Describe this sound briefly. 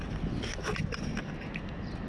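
Jogging footfalls on paving with knocks and rubbing from a handheld camera, over a steady wind rumble on the microphone.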